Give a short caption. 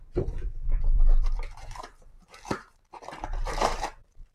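Foil trading-card packs crinkling and cardboard card boxes rustling and tearing as they are handled. The sound comes in irregular bursts with short pauses between them.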